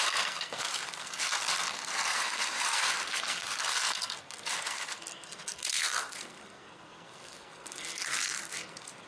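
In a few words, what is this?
potato chips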